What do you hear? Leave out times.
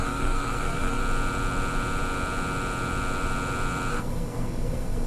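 Steady electric hum and whine of a small gas-sampling pump running as calibration gas flows through the detector.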